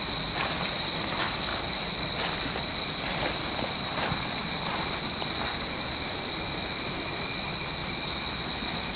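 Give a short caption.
A steady, high-pitched night chorus of crickets or katydids.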